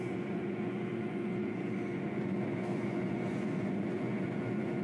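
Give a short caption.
Automatic car wash machinery running, heard from inside the car: a steady rush of spraying water and moving brushes over a constant machine hum.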